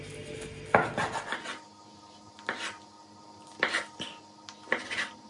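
Broad-bladed kitchen knife slicing through a soft rolled dough log and knocking on a bamboo cutting board: a series of light, short knocks, one per cut, some in close pairs.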